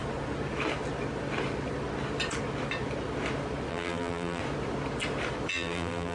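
Metal chopsticks clicking and scraping against a plate while noodles are picked up and eaten: a scatter of short, light clinks, with one sharper clink a little before the end, over a faint steady low hum.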